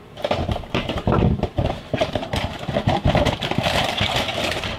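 A small cardboard box being cut open with a folding knife and then handled, the box tipped to spill out its contents: irregular knocks and clicks of cardboard with scraping and rustling.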